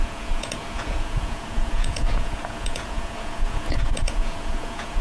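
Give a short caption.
About seven separate computer clicks at uneven intervals, most of them a quick double tick, as keys are entered one by one into a TI-84 Plus calculator emulator. A faint steady hum lies underneath.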